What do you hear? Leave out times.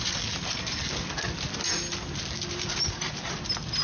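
Puppies' paws pattering and scuffing on loose gravel as they play.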